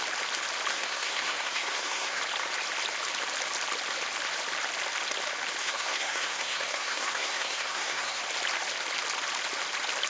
Stream in a dirt road
Another small stream at night in the interior of Minas Gerais, Brazil.
ambient, bird, birds, brazil, cachoeiras, countryside, field-recording, forest, minas-gerais, morning, nature, rain, rio-acima, river, waterfall